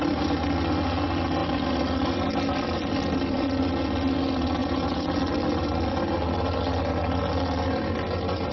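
Mazda 26B four-rotor rotary engine in an RX2 race car idling with a steady, choppy burble. About half a second before the end it dips and then begins rising in pitch as it revs.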